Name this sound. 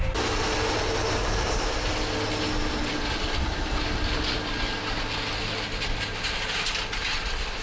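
tractor engine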